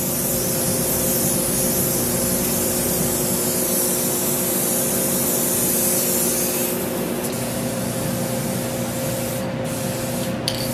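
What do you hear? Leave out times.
Aerosol can of clear coat spraying onto a wooden gate frame.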